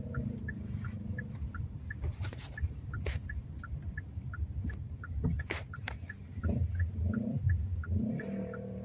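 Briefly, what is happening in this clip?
Inside a moving car.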